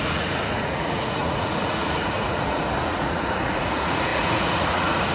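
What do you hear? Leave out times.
The CFM56 jet engines of a Ryanair Boeing 737 running steadily at ground idle, a continuous jet hiss with a thin high whine on top.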